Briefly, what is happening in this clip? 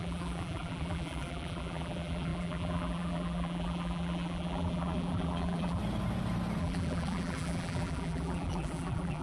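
A steady low mechanical hum, like a motor or engine running.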